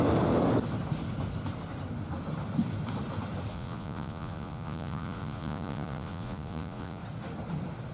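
Passenger train coaches rolling past close by, a loud rumble and clatter of wheels on the rails that cuts off suddenly about half a second in, leaving a much fainter low rumble of the train moving away.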